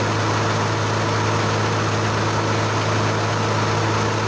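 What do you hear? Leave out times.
Gleaner combine running steadily with a strong low hum and a dense rushing hiss while its unloading auger empties oats into a wagon.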